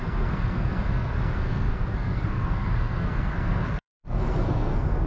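Steady road and engine noise of a vehicle driving on a motorway, heard from inside the cabin. It cuts out to silence for a fraction of a second about three and a half seconds in, then carries on.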